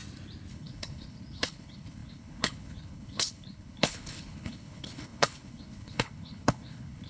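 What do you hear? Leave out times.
Knife chopping a wooden stick.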